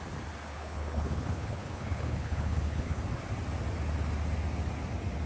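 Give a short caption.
Wind buffeting the microphone.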